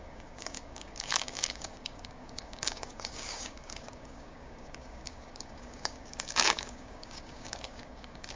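Star Wars Evolution trading card pack wrapper being torn open and crinkled by hand, in several short crackly bursts with light clicks, the loudest a little before the end.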